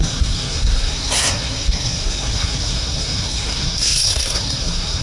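Wind rumbling on the microphone and water lapping at the shore, with a brief high whirr from the spinning reel about four seconds in as a hooked fish is brought in.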